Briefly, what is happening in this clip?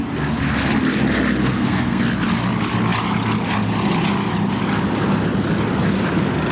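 Bristol Blenheim Mk I's twin Bristol Mercury nine-cylinder radial engines on a display pass. The engine note builds as the aircraft comes in, falls in pitch as it goes by, and settles into a steady low drone as it flies away.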